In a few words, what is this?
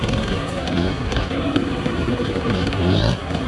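dirt bike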